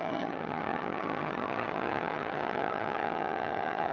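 Crowd noise in a domed baseball stadium: a steady din from many fans in the stands, with a short held tone at the very start.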